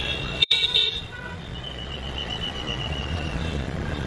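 Vehicle horn tooting about a second in, then a trilling whistle, over the steady noise of slow-moving traffic and a crowd on the road.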